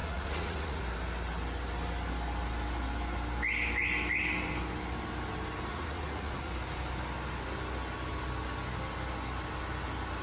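Honda Amaze diesel engine running steadily with the accelerator held up, just after an engine decarbonisation treatment. About three seconds in, three quick high chirps from a bird cut across it.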